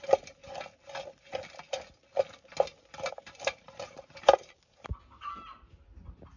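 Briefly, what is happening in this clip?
Chicken clucking.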